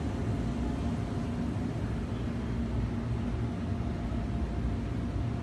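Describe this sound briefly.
MBTA Green Line light-rail train pulling into an underground platform.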